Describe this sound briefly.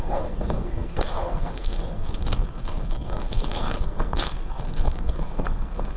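Close-miked eating of a crusty filled bread roll: the crust crackling as it is torn apart by hand, bites, and wet chewing, in many quick sharp crackles.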